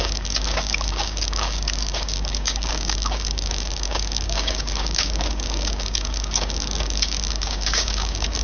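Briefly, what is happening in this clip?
Close-up eating sounds: mouth noises of chewing rice and chicken curry eaten by hand, with sharp crunches of crisp papad.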